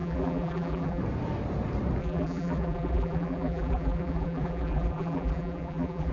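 Steady city street ambience: a low rumble of traffic and background noise.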